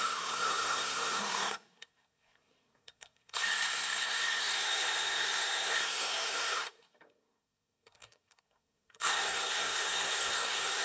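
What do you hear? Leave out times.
Cordless electric ratchet whirring as it runs down valve cover bolts.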